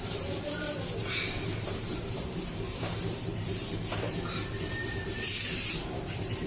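Whiteboard eraser rubbing back and forth across a whiteboard in repeated wiping strokes as the board is wiped clean. The strokes are quiet, over a steady low hum.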